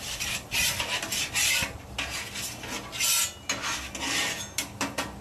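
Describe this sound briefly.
A metal spatula scraping across the steel cooktop of a Blackstone 22-inch griddle in a series of irregular strokes, spreading cooking oil over the preheated surface.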